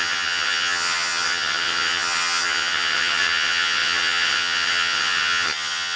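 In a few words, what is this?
ATV engine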